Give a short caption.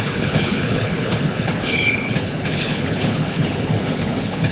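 Train rolling past.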